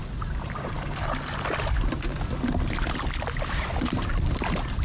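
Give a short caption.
Kayak moving on the river, a steady low rumble of water and wind.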